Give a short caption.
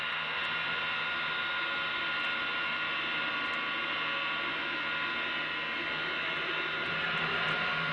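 Steady rushing noise of a lit double-walled stove burning.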